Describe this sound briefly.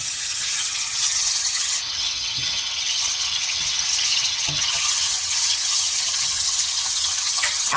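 Sliced onion frying in hot oil in a nonstick pan.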